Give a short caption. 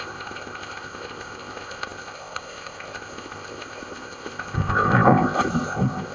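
Underwater ambience heard through a dive camera's housing: the steady drone of a boat engine carried through the water.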